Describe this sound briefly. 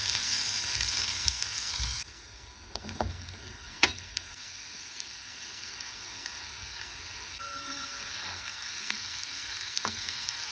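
Sliced champignons and onion sizzling in a frying pan, stirred now and then with a wooden spatula.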